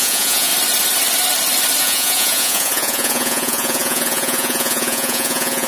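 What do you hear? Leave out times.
Engine-driven circular sawmill ripping planks.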